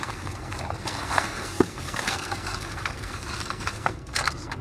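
Thin plastic bags crinkling and rustling in irregular bursts as hands dig through them.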